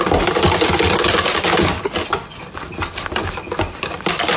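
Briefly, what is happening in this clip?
Wire whisk beating pancake batter by hand in a stainless steel bowl: a fast, steady rattle of the wires clicking against the metal, easing off briefly a few times.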